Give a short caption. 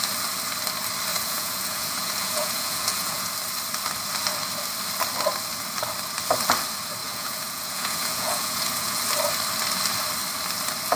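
Shrimp and vegetables frying in a wok.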